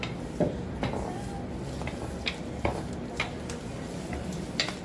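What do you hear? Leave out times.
Kitchen clatter.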